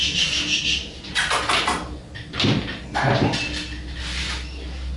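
Grooming scissors snipping a dog's fine, cottony coat: a quick run of short crisp snips about one and a half seconds in, then single snips and light knocks every second or so.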